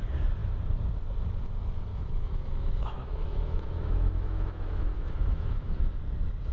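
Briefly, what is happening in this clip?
Steady low rumble of wind and engine from a scooter riding along the road.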